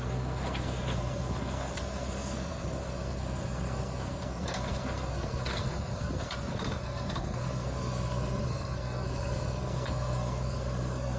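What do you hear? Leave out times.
JCB 3DX backhoe loader's diesel engine running steadily under load while the backhoe swings, digs and dumps soil, with occasional sharp knocks and clanks from the working arm and bucket.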